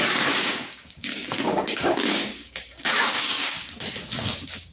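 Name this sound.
packing tape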